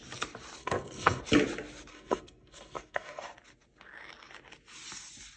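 Paper handling: scattered light taps and rubbing as a sticker is pressed onto a planner page, then a soft rustle near the end as a paper planner page is lifted and turned over.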